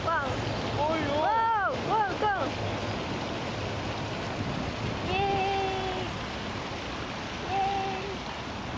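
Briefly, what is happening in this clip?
Steady rushing splash of a pond aerator fountain spraying a jet of water onto the pond surface.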